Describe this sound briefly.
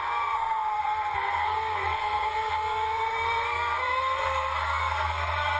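Formula Student race car under way at speed.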